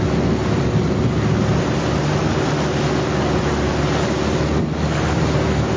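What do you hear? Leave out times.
Long-tail boat's engine running steadily under way, a loud, even drone, mixed with wind on the microphone and the rush of water.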